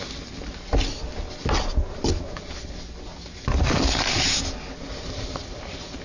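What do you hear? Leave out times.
Dyed gym chalk blocks crushed and crumbled by hand.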